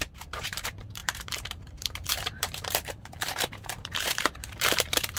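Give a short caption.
Foil pouch packaging crinkling and tearing as it is handled and ripped open, a dense run of sharp crackles and rustles.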